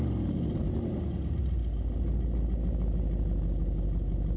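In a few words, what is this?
car exhaust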